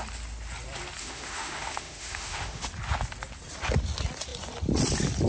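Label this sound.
footsteps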